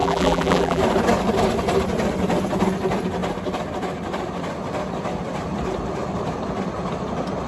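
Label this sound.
steam locomotive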